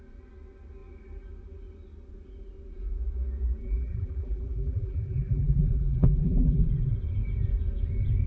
Kriaunos., Lithuania, observation tower
contact microphones on the metalic construction of 36 meters observation tower
5 June 2016, 15:15